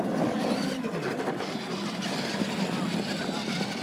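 Steady outdoor crowd hubbub of many voices, mixed with the whir of a radio-controlled monster truck's electric motor.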